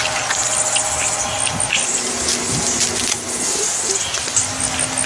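Butter sizzling and crackling in a small pot over a wood fire, with many small scattered pops. About three seconds in comes one sharp knife chop as a head of garlic is cut through on a wooden log.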